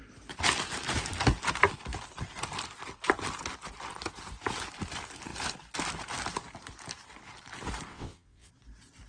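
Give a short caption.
Old paper bingo cards and a plastic zip-top bag of markers rustling and crinkling as they are handled in a cardboard game box. There are two long stretches of it.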